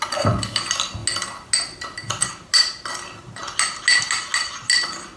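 Metal spoon stirring granulated sugar and oil in a small cup, clinking against the cup in an uneven run of ringing clinks, about three a second.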